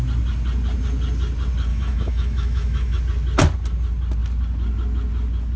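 2007 Chevy Silverado 4.8 V8 idling with a rapid, even ticking that the owner takes for a valve-train fault, most likely a bad lifter. A single sharp knock about three and a half seconds in.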